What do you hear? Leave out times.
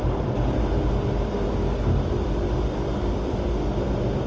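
St. Louis Gateway Arch tram capsule climbing its track inside the leg, heard from inside the small pod: a steady rumble and whir of machinery and rails.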